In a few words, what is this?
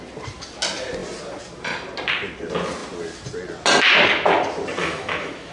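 pool break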